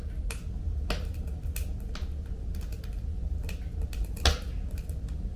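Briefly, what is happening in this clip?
Wood fire in a home fireplace crackling, with irregular sharp pops and snaps over a low steady rumble.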